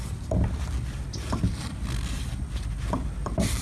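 A few scattered knocks and clinks as steel pistons with connecting rods from a small Yanmar diesel are picked up and handled on a wooden bench, the loudest knock near the end, with a short rustle just after it.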